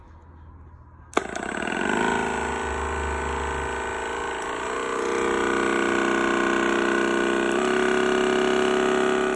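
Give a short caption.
Percussion massage gun handled with a few faint clicks.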